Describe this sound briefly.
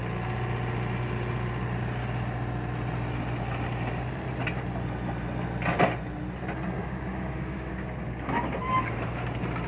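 Kobelco SK50P mini excavator's diesel engine running steadily, with scattered knocks and clatter over it.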